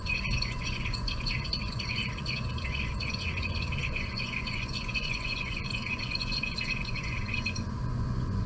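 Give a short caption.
Liquid swirled round a glass conical flask as hydrochloric acid drips in from a burette.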